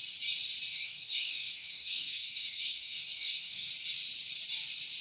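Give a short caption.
Cicadas (tonggeret) calling in chorus.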